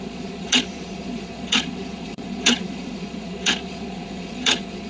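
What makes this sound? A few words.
clock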